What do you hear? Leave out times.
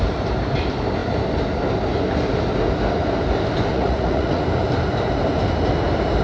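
R32 subway train running through a tunnel, heard from inside the front car: a steady rumble of wheels on rail.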